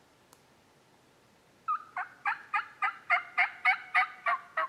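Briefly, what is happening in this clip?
Turkey call blown by mouth.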